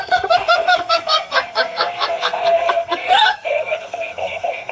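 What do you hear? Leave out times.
A person laughing.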